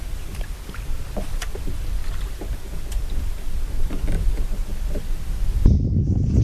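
Low, uneven rumble of wind and water noise aboard an open fishing boat, with a few faint ticks. About five and a half seconds in, the sound changes abruptly to a duller rumble.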